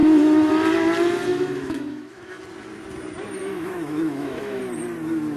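Race car engine at high revs, its note rising slightly. About two seconds in it falls away much quieter, then runs on with the pitch climbing and dipping.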